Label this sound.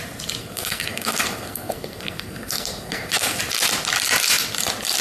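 card wrapper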